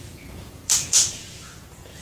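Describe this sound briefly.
Small plastic surprise egg and its contents being handled and pulled apart: a scatter of short plastic clicks and crackles.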